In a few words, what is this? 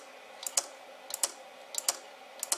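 micro switch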